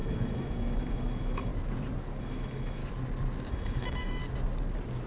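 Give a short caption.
Steady low rumble of a bicycle riding over city streets.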